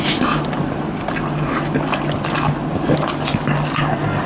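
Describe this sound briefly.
Close-up eating sounds of people chewing mouthfuls of rice and curry eaten by hand: scattered soft smacks and small clicks, with no talking, over a faint steady low hum.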